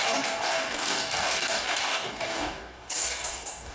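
Hand ratchet wrench clicking in quick, rapid runs as bolts are backed out, with a sharp metallic knock about three seconds in.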